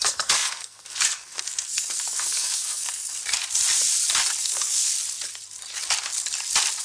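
Irregular crackling and rustling made of many quick clicks, with a steadier hiss around the middle.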